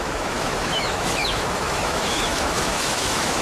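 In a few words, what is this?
forest birds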